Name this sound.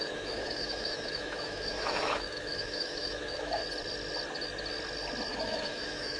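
insects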